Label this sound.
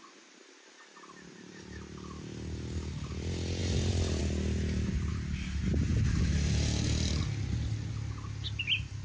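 bulbul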